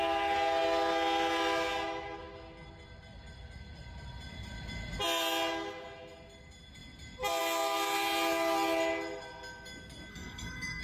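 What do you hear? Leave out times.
Diesel locomotive's multi-tone air horn sounding a series of long and short blasts for a grade crossing, about half a dozen.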